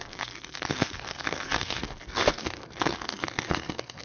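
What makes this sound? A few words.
card pack wrapper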